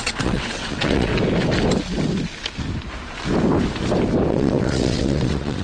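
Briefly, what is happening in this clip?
Mountain bike riding fast down a bumpy dirt trail: wind rushing over the microphone, with tyres rolling over dirt and the bike knocking and rattling over bumps.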